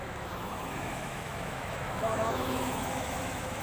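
Roadside traffic noise, with a vehicle passing close by: the noise swells and is loudest a little past two seconds in.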